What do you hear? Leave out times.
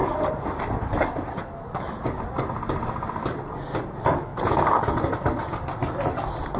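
Wind rumbling on a helmet camera's microphone, with scattered sharp pops of paintball markers firing across the field.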